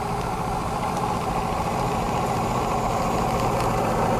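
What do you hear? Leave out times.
Model Martin Balis twin-cylinder steam engine running steadily on steam, the boiler at nearly 30 psi.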